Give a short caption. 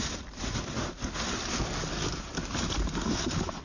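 Cardboard boxes and plastic wrap rustling, scraping and knocking as they are shifted and rummaged through by hand, with many sharp knocks scattered throughout.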